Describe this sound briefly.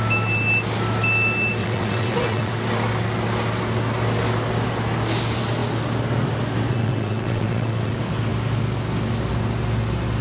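Heavy truck engine running steadily.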